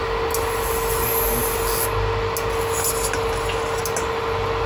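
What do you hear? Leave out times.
Steady electrical hum from an induction cooker heating a stainless steel saucepan, with a faint hiss of a pancake frying and a few light clicks of a spatula against the pan.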